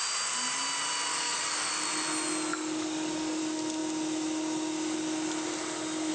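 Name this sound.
joining machine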